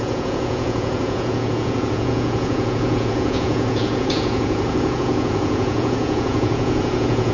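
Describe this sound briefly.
An engine idling steadily.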